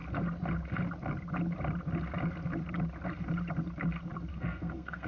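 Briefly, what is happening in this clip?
Water rushing and splashing against the hull of a kayak under way: a steady churning noise with a low hum underneath.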